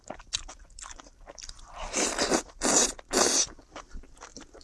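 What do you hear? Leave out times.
Close-miked eating of a saucy spicy dish with chopsticks.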